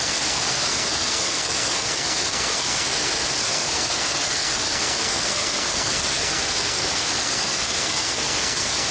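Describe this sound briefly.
Steady rain falling, a continuous even hiss with no breaks.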